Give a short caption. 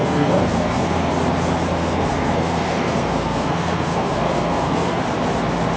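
Steady hiss of air spray guns painting car body panels in a spray booth.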